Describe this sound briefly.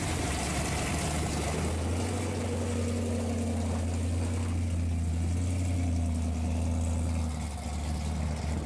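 Supercharged V8 of a 1974 Camaro pro street car idling loudly.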